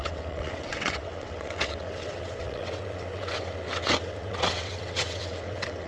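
A gloved hand handling a papery wasp nest on dry leaves: irregular dry crackles and scrapes from the nest's paper shell and the leaf litter, over a steady low hum.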